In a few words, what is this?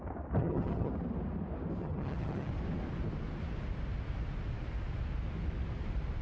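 thunderstorm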